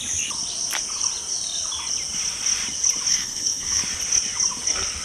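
Steady high-pitched insect chorus with birds chirping on and off, and a single sharp click about half a second in.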